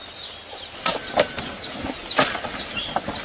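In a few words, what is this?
wooden stems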